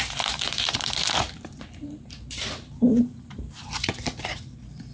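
Foil booster pack wrapper crinkling and tearing for about the first second and a half, then quieter rustling and small clicks as the trading cards are handled out of the opened pack.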